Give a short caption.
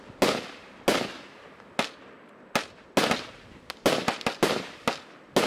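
A 100-shot fireworks compact (cake) firing its shots in quick succession.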